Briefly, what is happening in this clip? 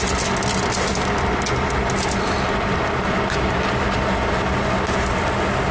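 Steady hum and rush of a running fan or motor.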